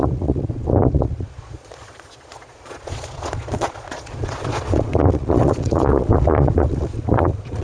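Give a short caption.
Glock 20 10mm Auto pistol firing 180-grain SureFire factory range loads.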